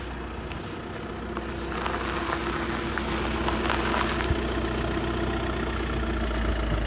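Volkswagen estate car driving slowly up over a gravel-strewn road and pulling to a stop, its engine running with a steady note from about two seconds in. Small stones crackle and pop under the tyres for a couple of seconds as it rolls in.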